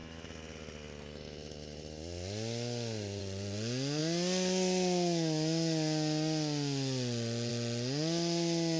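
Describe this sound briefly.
Two-stroke chainsaw running and cutting a hole in lake ice. The engine revs up and down.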